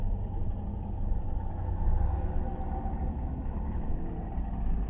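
Dodge Challenger Widebody's Hemi V8 running steadily on the move, a deep even drone mixed with road noise, heard from inside the cabin.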